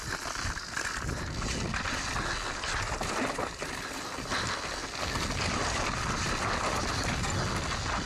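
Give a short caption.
Mountain bike ridden fast down rocky singletrack: tyres rolling and crunching over loose rock and dirt, with the bike rattling over the bumps and wind rushing over the microphone.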